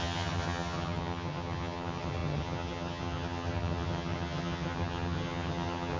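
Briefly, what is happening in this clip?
Steady rain on a city street with traffic on the wet road.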